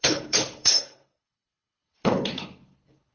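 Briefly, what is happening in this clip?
Hammer blows knocking the old, worn steering-head bearing cups out of a motorcycle's head tube: irregular metal strikes in short runs with pauses between.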